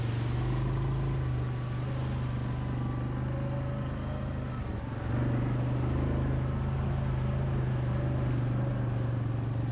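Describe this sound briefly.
2018 Yamaha Kodiak 700 EPS ATV's single-cylinder four-stroke engine running under varying throttle while being ridden.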